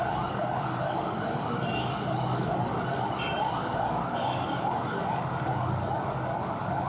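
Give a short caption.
Emergency-vehicle siren in a fast yelp.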